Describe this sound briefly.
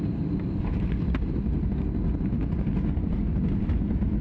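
Jet airliner heard from inside the cabin during the landing rollout.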